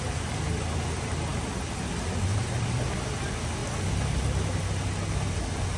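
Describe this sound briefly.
City street traffic.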